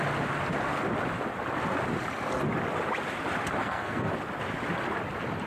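Wind buffeting the microphone and water sloshing against the hull of a small open motorboat at sea. The low steady hum of its Honda four-stroke outboard dies away about half a second in.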